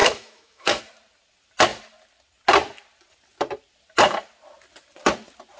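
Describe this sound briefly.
Machete chopping green bamboo.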